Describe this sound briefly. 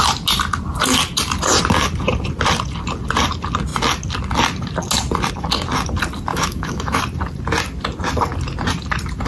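Close-miked chewing and biting of boiled beef meat gnawed off rib and neck bones.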